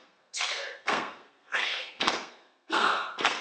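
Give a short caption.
Trainers landing on a hard studio floor during repeated squat jumps by two people.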